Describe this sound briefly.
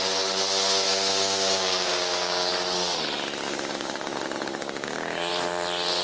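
Gas string trimmer's small two-stroke engine running at high throttle, its pitch wavering as it cuts.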